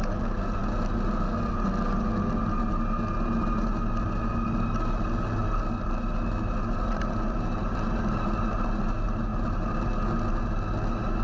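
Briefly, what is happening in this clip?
Snowmobile engine and track running at a steady cruising speed, a constant low rumble with a high whine that rises and falls slightly with the throttle.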